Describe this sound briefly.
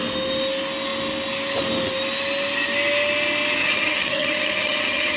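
Portable carpet extractor's vacuum motor running with a steady whine as its hose tool draws over the carpet.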